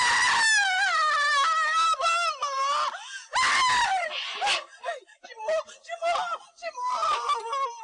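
A woman screaming and wailing in distress. It opens with one long, wavering cry that falls in pitch over about three seconds, a second loud cry comes about three and a half seconds in, and shorter broken cries follow.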